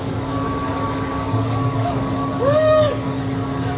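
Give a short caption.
Boomerang roller coaster machinery humming steadily, with voices in the background.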